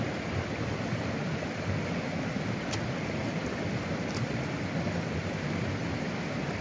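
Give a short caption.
Person eating a raw cucumber, with a few short crisp bite or chew clicks.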